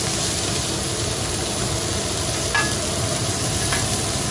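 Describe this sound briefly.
Head-on shrimp sizzling in oil on a hot stovetop grill pan, a steady frying hiss.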